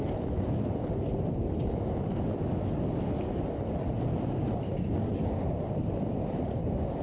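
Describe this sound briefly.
Steady, loud rushing rumble of a gravity-run bobsled coaster speeding down its tubular steel rails, with wind buffeting the microphone.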